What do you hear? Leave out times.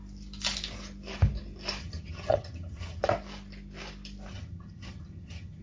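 A person chewing and biting food close to the microphone, with irregular sharp crunches and mouth clicks throughout, over a steady low hum.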